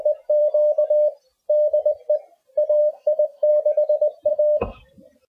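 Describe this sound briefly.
Morse code sent as a single steady mid-pitched sidetone, keyed in quick runs of short and long elements.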